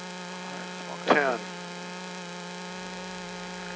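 Steady electrical hum with a faint high whine inside a rally car waiting at the stage start, unchanging throughout.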